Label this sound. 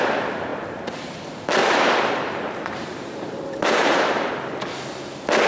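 firework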